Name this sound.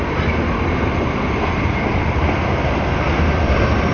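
freight train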